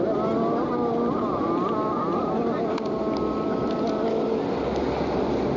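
Hummers on many Balinese bebean kites flying overhead, droning together as several overlapping, wavering tones, with wind on the microphone and a few faint clicks from about halfway.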